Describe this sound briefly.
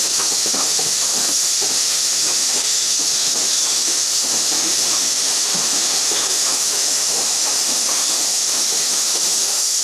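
Steam hissing loudly and steadily from the steam train while it rolls slowly along the platform.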